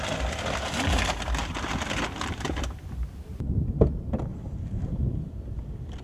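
Rustling and rapid clicking of someone moving about inside a car, then two sharp clicks of the car door opening about four seconds in, followed by quieter shuffling.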